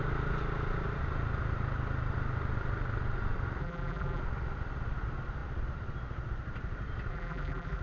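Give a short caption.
Suzuki Raider 150 carburetted single-cylinder four-stroke engine running while the motorcycle is ridden.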